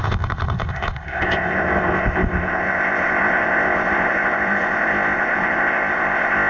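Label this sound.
paintball marker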